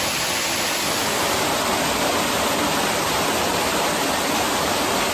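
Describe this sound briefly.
Steady rush of falling water from a small waterfall beside an open-air hot-spring bath, mixed with hot-spring water pouring into the bath from its spout.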